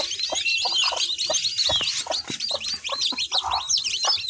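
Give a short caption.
A brood of young chicks peeping constantly in many high overlapping chirps, with a mother hen clucking among them.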